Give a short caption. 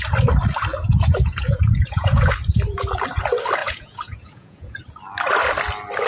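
Water splashing and sloshing in irregular bursts, with a few low thuds mixed in.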